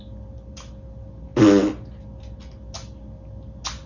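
A paper MRE match struck against its matchbook's striker: about three short, sharp scratches without catching. About one and a half seconds in, a short vocal noise from the man, like a grunt or throat clearing, is the loudest sound.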